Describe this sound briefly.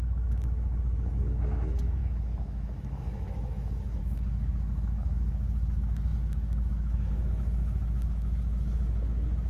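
Mercedes-AMG GT R's twin-turbo V8 idling with a deep, steady rumble.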